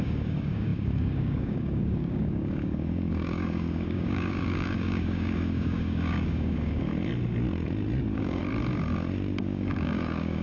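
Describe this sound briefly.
Race quad (ATV) engine running hard, its pitch rising and falling as the throttle opens and closes.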